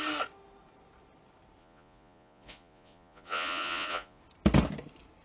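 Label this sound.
cordless drill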